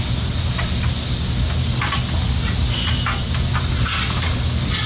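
A steady low hum with several short knocks and rustles scattered through it.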